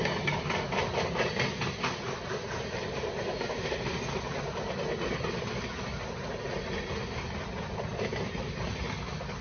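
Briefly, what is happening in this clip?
Freight cars of a manifest train rolling past close by: a steady rumble of steel wheels on the rails, with rapid clicking as the wheels run over the track.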